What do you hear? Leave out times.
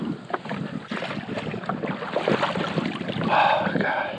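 Wind buffeting the microphone and water lapping and sloshing along a kayak's hull as it moves through shallow water, in uneven surges.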